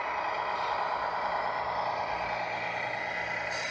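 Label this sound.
RC truck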